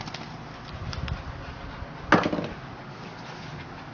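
Small dogs scuffling on a bed around a fabric bag: light clicks and rustles, with one sharper knock a little over two seconds in.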